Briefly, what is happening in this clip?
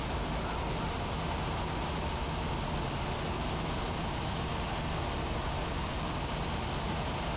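Helicopter in flight: a loud, steady drone of rotor and engine noise with a low hum underneath.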